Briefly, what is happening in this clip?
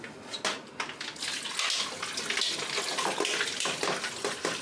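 Palm-nut pulp and water being poured from one steel pot into another and worked by hand, a steady sloshing and splashing of liquid with many short clinks and knocks of the metal pots.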